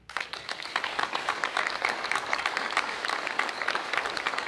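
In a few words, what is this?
applause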